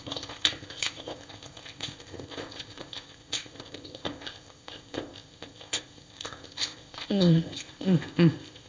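Close-miked eating of sauce-covered seafood and rotisserie chicken: scattered sharp crunches and smacks of chewing, with a short hummed "mm" about seven seconds in.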